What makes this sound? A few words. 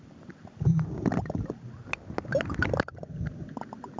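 underwater water noise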